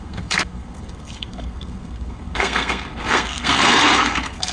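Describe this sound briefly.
Food being handled into a plastic blender cup: a few light knocks and taps as frozen banana pieces drop in.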